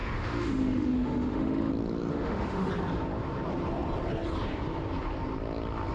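Wind rushing over the action camera's microphone on a fast road-bike descent. A motor vehicle's engine passes about half a second in, its pitch dropping as it goes by.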